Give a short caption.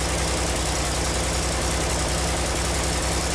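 A 1967 Corvair's rebuilt 140 hp air-cooled flat-six, freshly started, runs at a steady idle.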